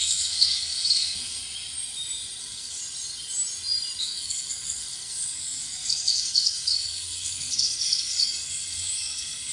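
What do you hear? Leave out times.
Songbirds chirping and twittering: many short, high chirps in quick overlapping runs, over a faint steady hiss.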